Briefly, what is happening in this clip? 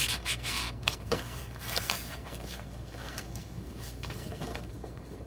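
Paper rustling and sliding as hands turn the scrapbook-paper pages of a handmade junk journal and slide a loose paper piece in and out of a paper pocket, in irregular bursts with small taps.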